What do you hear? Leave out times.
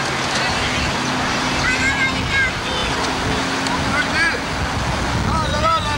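A small car's engine idling.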